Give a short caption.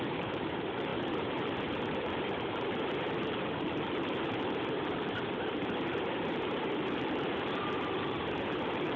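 Fireworks finale: a rapid, unbroken barrage of aerial shell bursts and crackle that merges into a steady roar with no separate bangs.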